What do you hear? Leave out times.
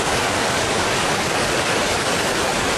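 Small waterfall: water cascading over rocks, a steady, unbroken rushing.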